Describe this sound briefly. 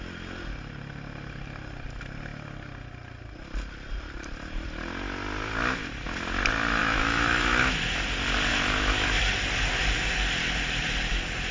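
Dirt bike engine revving, its pitch climbing and dropping several times as the rider accelerates and backs off, with a few knocks over the rough track. Heard close up from the rider's helmet camera.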